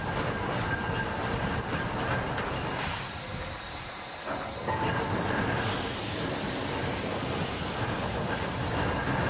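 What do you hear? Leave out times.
Ruston steam excavator working: its steam engine and gearing running with a continuous rapid mechanical clatter and steam hissing.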